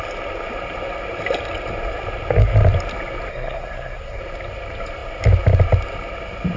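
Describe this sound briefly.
Sound picked up by a camera held underwater: a steady hum with several fixed tones, broken by irregular low thumps as water buffets the submerged camera.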